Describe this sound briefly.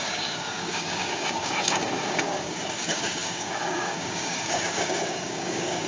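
Wet/dry vacuum cleaner running as a blower, its motor humming steadily under a rush of air from the hose as it blows dust out of a desktop computer case.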